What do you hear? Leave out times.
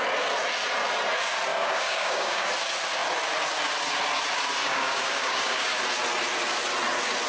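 An F-35A Lightning II's single Pratt & Whitney F135 turbofan, loud and steady as the jet flies a banking pass overhead: a dense rushing jet noise with a faint wavering whine above it.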